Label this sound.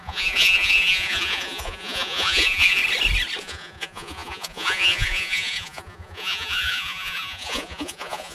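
fishing reel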